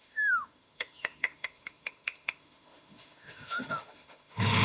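Newborn puppy squeaking twice, each a short thin whimper falling in pitch, while it nurses on its mother. A quick run of sharp clicks comes between the squeaks, and a loud noise burst starts near the end.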